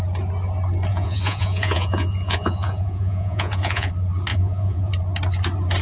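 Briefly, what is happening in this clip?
Irregular small clicks and taps of a plastic USB GPS receiver puck and its cable being handled.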